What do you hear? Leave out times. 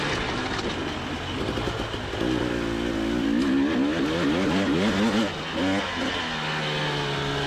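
Husqvarna TE300i two-stroke dirt bike engine being ridden hard, revving up and down repeatedly with the throttle.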